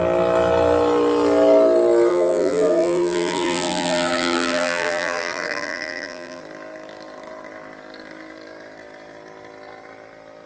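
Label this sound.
engine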